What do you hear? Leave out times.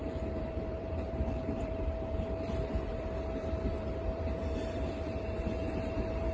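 Steady running noise of a train in motion, heard from inside the carriage: a low rumble with a single steady whine held over it.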